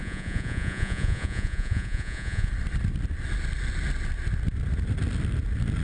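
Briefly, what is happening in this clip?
Steady, loud rumble of a small jump plane's piston engine and propeller, heard from inside the cabin, with wind rushing in at the open door and buffeting the microphone.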